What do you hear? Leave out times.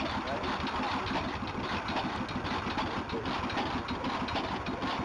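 Hit-and-miss stationary engine running steadily, with a dense, rapid clatter.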